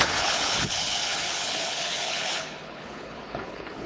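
Steady rush of street traffic noise, with a couple of short knocks as a metal door handle is pressed and the door opened. About two and a half seconds in the rush drops away suddenly, leaving quieter room sound.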